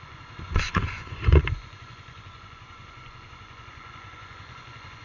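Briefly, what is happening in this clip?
Motorcycle engine idling steadily while the bike stands stopped.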